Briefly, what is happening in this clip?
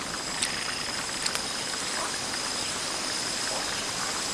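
Steady high-pitched trill of calling wildlife over a constant low hiss, with scattered faint clicks and short sounds of someone eating from a bowl.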